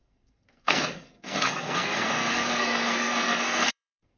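Electric countertop blender blending cooked taro leaves with pepper: a short burst about a second in, then running steadily for over two seconds with a steady motor hum, cutting off suddenly.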